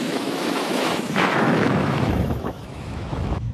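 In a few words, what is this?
wind noise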